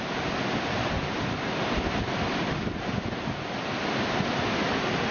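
Rushing whitewater of a big river standing wave: a steady, dense wash of churning water, with wind buffeting the microphone.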